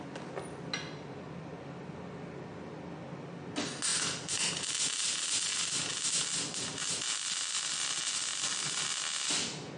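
Welding arc crackling and hissing as steel shock mounts are tack-welded: a few short sputtering starts about three and a half seconds in, then one steady weld of about five seconds that cuts off near the end.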